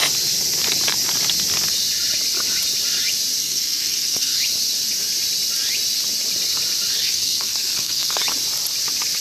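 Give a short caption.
Steady high-pitched chorus of summer forest insects, with scattered small crackles and pops from sausages grilling on a tabletop mesh grill.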